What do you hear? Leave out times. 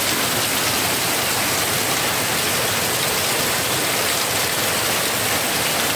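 Heavy monsoon rain falling on floodwater.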